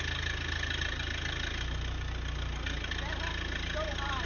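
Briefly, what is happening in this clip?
Backhoe loader's engine running under load as its bucket pushes a box truck body up onto a trailer.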